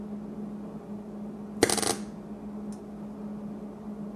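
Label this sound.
welder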